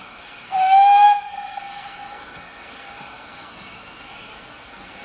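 A steam locomotive's whistle sounds one short, loud blast about half a second in. Its pitch rises slightly as it opens, and it trails away over the next second or so above steady background noise.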